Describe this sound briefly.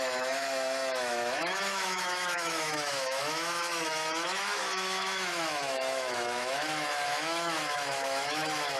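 Gas chainsaw carving into a log.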